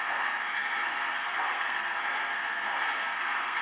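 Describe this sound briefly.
O-gauge model trains on the layout: a steady mechanical whir and rattle.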